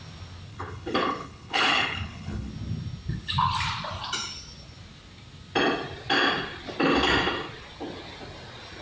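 Altar vessels (cruets and chalice) clinking and knocking as wine and a little water are poured into the chalice at the offertory. There are several separate clinks with short ringing and a brief pour about two and a half to three and a half seconds in.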